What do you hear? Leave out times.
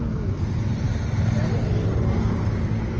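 Steady low rumble of a running vehicle.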